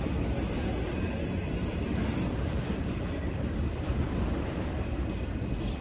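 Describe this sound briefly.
Union Pacific autorack freight cars rolling past at a grade crossing: a steady rumble of wheels on the rails, with a faint, steady high squeal from the wheels.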